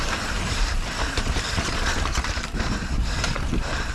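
Mountain bike riding a rocky trail: wind buffeting the action-camera microphone, with tyres running over rock and dirt and the bike clattering and rattling over repeated bumps.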